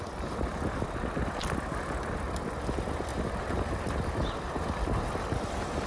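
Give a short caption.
Wind buffeting the microphone over the rumble and small rattles of a bicycle being ridden on asphalt.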